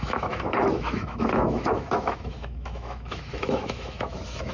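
Large paper pages of a big book being turned by hand: several crinkling, flapping rustles in the first two seconds, then a softer rustle near the end.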